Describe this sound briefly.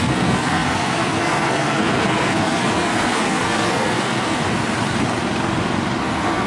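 Steady rush of ocean surf breaking near the shore, mixed with wind buffeting the microphone.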